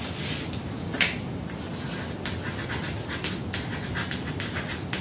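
Chalk writing on a blackboard: a run of faint, short scratches and taps, the clearest about a second in and a quick cluster in the middle.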